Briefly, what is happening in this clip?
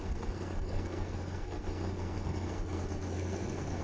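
Inter-Drain 2050 GP tracked tile plow's engine running steadily under load as the machine crawls forward pulling its plow through the soil. It makes a deep, continuous drone.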